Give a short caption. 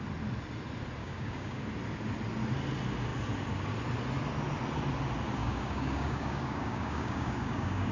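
Street traffic at night: passing cars' engines and tyres over a steady low engine hum.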